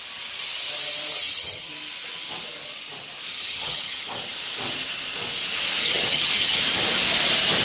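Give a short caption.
Steam locomotive 3016 pulling away from the platform.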